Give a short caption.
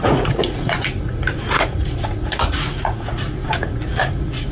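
A spoon scooping soft spread from a plastic tub and knocking it into a stainless-steel mixing bowl: scattered light taps and clicks.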